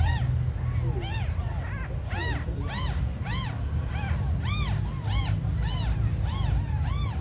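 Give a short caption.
Newborn kittens mewing over and over.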